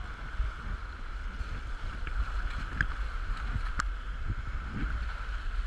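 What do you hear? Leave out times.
Rushing whitewater of a big river rapid, heard from a raft in it.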